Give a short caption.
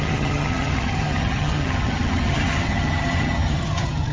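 Kubota L3400 compact tractor's diesel engine working its front loader, revving up and down with the load.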